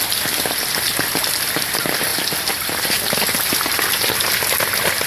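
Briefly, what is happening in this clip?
Heavy hurricane rain falling steadily, a dense patter of drops on soaked ground and a wooden deck.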